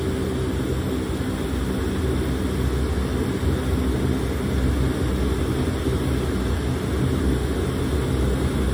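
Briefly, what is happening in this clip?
Dash 8 Q400's turboprop engines and six-bladed propellers heard from inside the cabin beside the wing: a steady drone.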